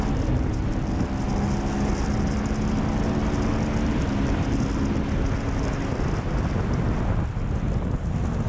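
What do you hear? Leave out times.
KTM 690 SMC R supermoto's single-cylinder engine pulling hard at track speed, its pitch climbing and dropping again and again through gear changes and braking for corners, over heavy wind rush.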